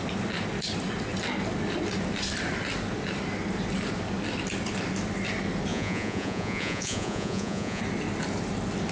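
Close-up wet mouth and finger sounds of hand-eating: fingers wiping leftover curry off a stainless steel plate and being licked and sucked clean, with lip smacks and a few sharp clicks, the loudest about half a second in. A low steady hum runs underneath.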